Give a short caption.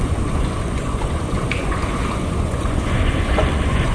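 Steady low rumble of wind noise on the microphone while the kayak sits on the water, with a few scattered light clicks and knocks from gear on the boat.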